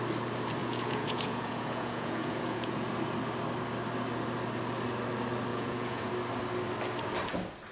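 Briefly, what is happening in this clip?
Bathroom exhaust fan switched on, running with a steady motor hum and airflow noise.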